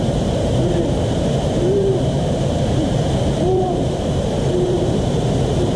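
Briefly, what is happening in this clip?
Water pouring over a concrete weir into the pool below, a steady low rush.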